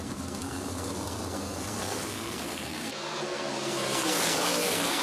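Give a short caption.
Winged 410 sprint cars' methanol-burning V8 engines racing past on a dirt oval, several cars' engines rising and falling in pitch in overlapping passes as they go through the turn.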